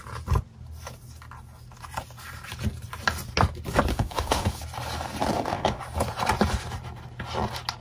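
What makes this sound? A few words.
paper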